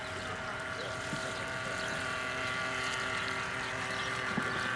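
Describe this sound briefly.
Radio-controlled scale mahogany runabout's motor whining steadily at speed over water noise.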